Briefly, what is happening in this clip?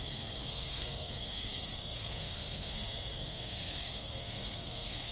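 Night insect chorus: a steady high-pitched trill that runs on without a break, with short higher chirps from other insects now and then.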